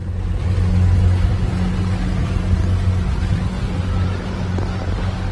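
Motorboat under way: a steady low engine drone with a rushing noise over it, cutting in out of silence and swelling to full level within about a second.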